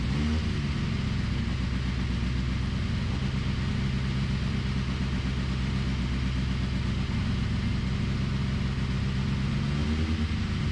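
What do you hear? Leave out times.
Reliant 750cc four-cylinder engine in a Jeffrey sports racing car running at idle, with a couple of light blips of the throttle.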